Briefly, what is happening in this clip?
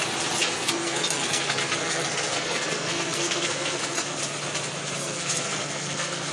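John Deere tractor's diesel engine running steadily under load while its rear-mounted rotavator churns wet, muddy soil, with a dense rattle of clicks mixed into the engine noise.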